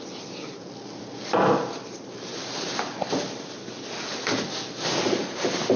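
Silicone spatula scraping thick carrot cake batter out of a metal mixing bowl into a round metal cake pan, with soft scrapes and light clicks of bowl and utensil against the pan. One louder clunk about one and a half seconds in.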